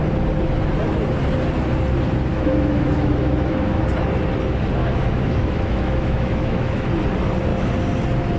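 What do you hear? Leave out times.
Steady street noise: vehicles running, with a few held engine-like tones and indistinct voices mixed in.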